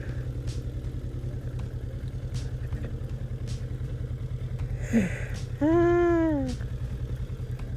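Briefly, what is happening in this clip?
Kawasaki Vulcan S parallel-twin engine running at low speed with a steady low pulse as the motorcycle rolls in slowly and stops.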